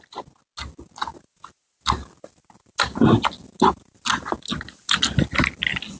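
Close-miked chewing and mouth sounds of people eating squid and rice with their hands: soft, irregular smacks and chews, clustered in the middle of the stretch.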